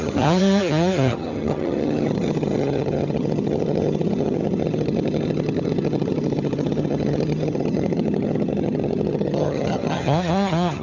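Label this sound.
chainsaw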